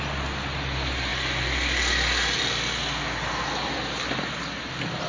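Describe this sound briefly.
Steady background noise like road traffic.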